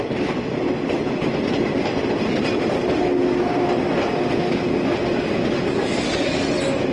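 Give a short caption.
Yellow electric multiple-unit train passing close by and running away into the distance, its wheels clicking over rail joints.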